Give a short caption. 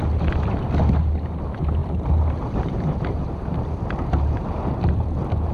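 Wind buffeting the camera's microphone: a loud low rumble that swells and drops in gusts.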